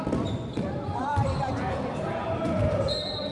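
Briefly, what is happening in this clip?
Basketball game sounds in a gym: the ball dribbling and bouncing on a hardwood court, many short knocks throughout, over the steady chatter of spectators' voices.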